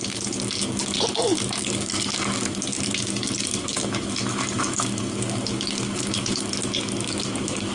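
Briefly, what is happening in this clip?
Martabak mini pastries deep-frying in hot oil: a steady, dense crackle and sizzle of bubbling oil, with a low hum underneath.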